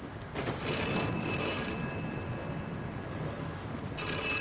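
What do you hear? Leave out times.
Telephone ringing with an incoming call.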